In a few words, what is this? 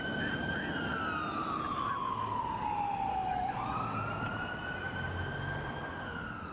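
fire truck siren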